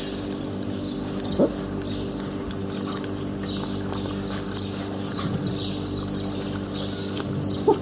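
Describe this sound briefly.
Puppies giving three brief whines or yelps while they play, the first one rising in pitch. Small birds chirp steadily in the background over a low hum.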